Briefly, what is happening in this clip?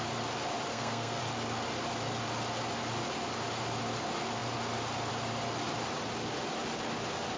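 Sea Ray Sundancer cruiser running at speed: a steady MerCruiser engine drone under the rush of the wake and water.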